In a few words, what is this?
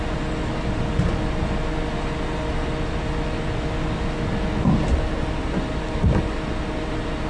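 hum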